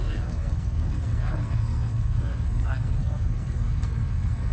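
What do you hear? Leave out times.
Porsche 911 flat-six engine running at a low, steady idle as the car rolls slowly past.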